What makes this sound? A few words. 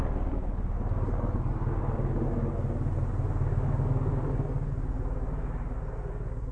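helicopter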